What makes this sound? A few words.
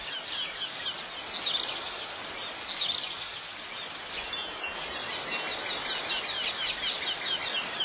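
wind chime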